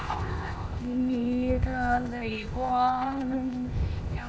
碧湖公園, Taipei City - Poet and the public
Poet and the public, Recite poetry
Zoom H6 XY + Rode NT4
Neihu District, Taipei City, Taiwan, 3 August 2014, 10:49